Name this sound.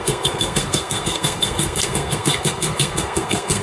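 whisk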